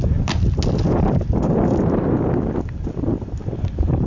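Wind buffeting the microphone as a heavy, unsteady rumble, with a few sharp clicks or knocks.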